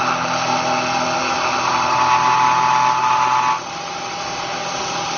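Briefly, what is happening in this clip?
CNC-converted Bridgeport milling machine cutting hot-rolled steel with a half-inch three-flute carbide end mill at about 2,500 rpm: a steady cutting whine made of several held tones.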